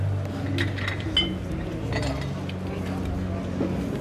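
Murmur of backstage voices with a few sharp clinks, the loudest and briefly ringing about one and a half seconds in.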